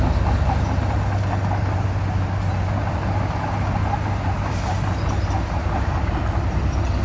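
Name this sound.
truck engine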